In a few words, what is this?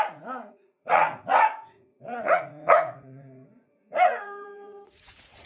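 dog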